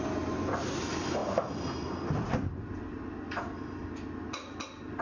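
Meitetsu 6000 series electric train heard from inside a passenger car while running: a steady low rumble from wheels and running gear, with several sharp clacks and knocks at irregular intervals.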